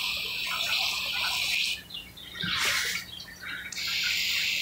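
Watering wand spraying a light stream of water onto potting soil, a faint steady hiss. The spray cuts off about two seconds in, gives a short spurt, and starts again about a second later.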